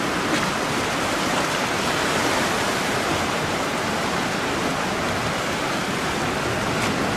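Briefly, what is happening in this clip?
Sea washing in among boulders on a rocky shore: a steady, even wash of small waves with no distinct breaking surges.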